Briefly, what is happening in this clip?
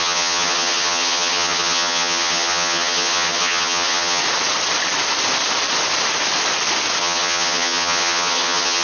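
Heavy rain pouring steadily, a loud, even hiss of downpour on roofs and paving.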